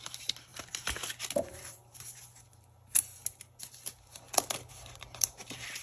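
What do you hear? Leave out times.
Clear plastic cash envelopes crinkling and paper banknotes rustling as cash is handled and shuffled, with several sharp clicks scattered through it.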